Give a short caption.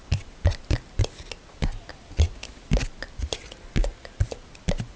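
Fingernails and fingertips tapping on a playing card held close to a microphone.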